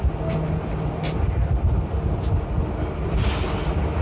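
Water dripping and trickling from a soaked sponge back into a glass bowl, with a brief trickle about three and a half seconds in and a few light ticks, over a steady low rumble.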